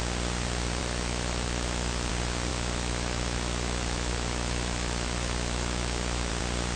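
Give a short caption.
Steady hiss with a low mains hum underneath, unchanging throughout: a blank-tape, VHS-style noise effect.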